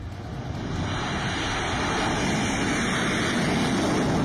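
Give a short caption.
B-1B Lancer bomber's four afterburning turbofan engines at full power on takeoff.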